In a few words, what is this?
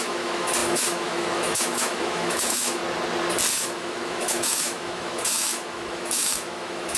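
MIG welder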